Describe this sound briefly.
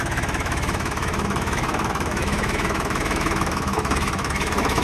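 Eicher 551 tractor's diesel engine running at low revs, a steady low rumble.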